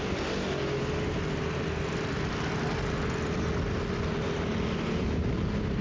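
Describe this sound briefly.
Steady, loud road noise from a vehicle driving along a paved road: engine, tyre and wind rush together.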